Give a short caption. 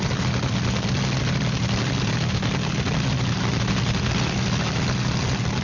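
AA/Fuel front-engine dragsters' supercharged nitro-burning V8 engines idling steadily at the starting line.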